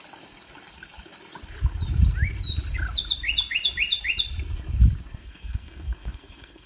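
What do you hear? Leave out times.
Nightingale singing.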